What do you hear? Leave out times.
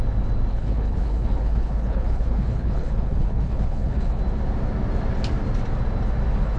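Bus engine and road noise heard from the driver's seat while driving, a steady low rumble.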